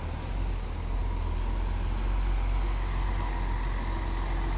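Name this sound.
bus engine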